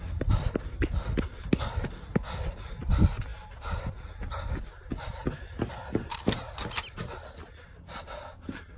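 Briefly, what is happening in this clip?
A man panting hard close to the microphone, short breaths following quickly one on another, with low rumble on the microphone.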